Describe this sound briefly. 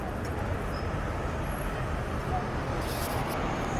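Steady city street traffic noise.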